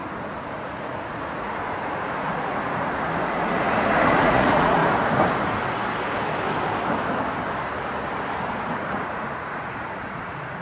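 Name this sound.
siren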